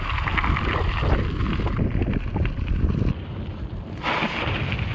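Wind buffeting the microphone over the crunch of bicycle tyres rolling on gravel while riding. The rumble dips about three seconds in, then rises again.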